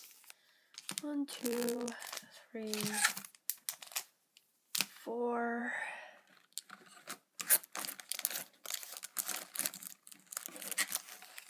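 Foil booster packs and box packaging crinkling and rustling as they are handled and lifted out, a dense crackle through the second half, with a few short spoken words early on.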